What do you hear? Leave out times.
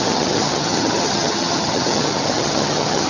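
Steady rush of river water pouring down and flowing past.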